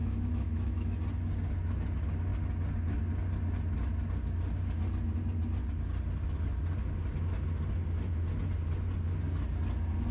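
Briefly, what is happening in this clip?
1964 Chevelle drag car's race engine idling, heard from inside the cabin as a loud, steady, low-pitched idle.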